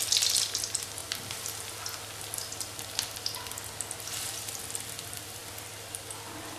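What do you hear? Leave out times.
Masoor dal fritters (bora) sizzling and crackling in hot mustard oil in an aluminium kadai as lumps of batter are dropped in by hand.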